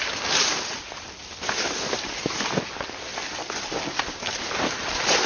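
Corn leaves rustling and swishing against a person pushing through the rows of a cornfield, a swish every second or so with small crackles of leaf on leaf.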